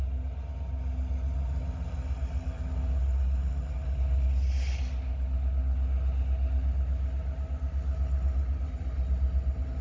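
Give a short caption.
Canadian National freight train rolling past, its diesel locomotives and cars making a loud, deep, steady rumble.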